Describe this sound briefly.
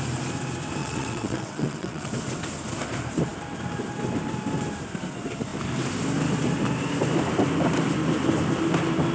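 Motorcycle engine running under way on a rough dirt road, its revs rising and falling several times with the throttle.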